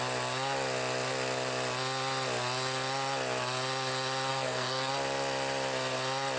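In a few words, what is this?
chainsaw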